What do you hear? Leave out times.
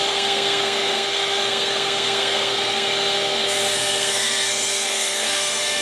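Table saw ripping a sheet of 3/4-inch MDF lengthwise.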